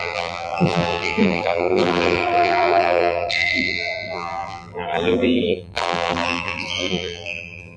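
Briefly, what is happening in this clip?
Doubles badminton rally: repeated sharp racket strikes on the shuttlecock and knocks of footsteps on the court, mixed with players' voices, echoing in a large hall.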